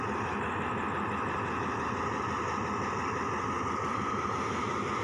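Diesel locomotive of a stopped passenger train idling close by: a steady, even engine hum.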